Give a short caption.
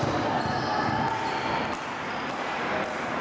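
A volleyball bounced on the gym floor before a serve, over chatter from spectators in the hall.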